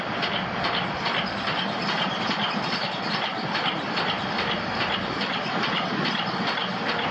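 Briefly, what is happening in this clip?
The Sterling L9500 crane truck's Detroit Diesel Series 60 six-cylinder diesel running steadily.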